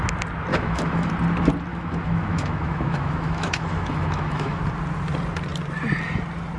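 Steady hum of a running vehicle engine, with scattered clicks and rustles of footsteps and a handbag being handled while someone gets into a car. The hum cuts off abruptly near the end.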